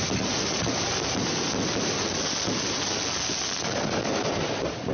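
Rooster Color 66-shot 2-inch firework cake firing, its shots and star bursts overlapping into a loud, continuous dense crackle that thins slightly near the end.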